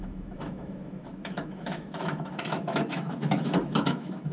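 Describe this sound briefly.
Small plastic wire connectors and their leads rattling and clicking lightly as they are fumbled together by hand.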